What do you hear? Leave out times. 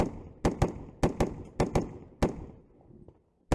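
AR-pattern carbine firing rapid strings of shots, many in quick pairs and triplets.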